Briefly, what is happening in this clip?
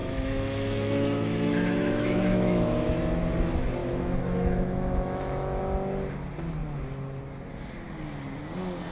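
Several saloon race car engines accelerating out of a corner one after another, their notes climbing in pitch as they pass.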